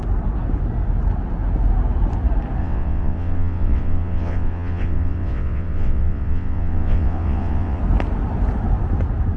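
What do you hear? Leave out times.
Outdoor street ambience: a steady low rumble of road traffic, with no single sound standing out.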